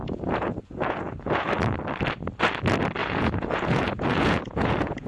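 Wind buffeting the microphone of a Drift Stealth 2 helmet camera on a moving rider, a loud rumbling noise that surges and dips irregularly.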